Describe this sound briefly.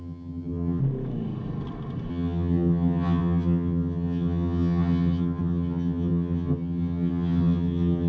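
1996 Subaru Impreza WRX STi's turbocharged flat-four engine, heard from inside the cabin, revving hard and falling off again and again as the car is driven hard, accelerating and braking.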